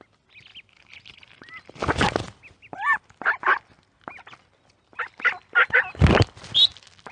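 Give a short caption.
Ducks and geese calling.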